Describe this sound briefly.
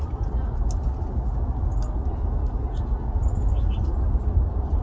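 Steady low rumble with faint, scattered short clicks and chirps around an American goldfinch feeding at a seed feeder.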